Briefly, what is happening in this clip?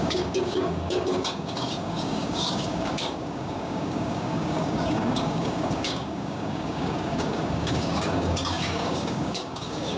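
A steel ladle stirring and scraping chicken curry in a large steel pan on a gas burner, with frequent clicks and knocks of metal on metal in clusters over a steady sizzle and a steady background hum.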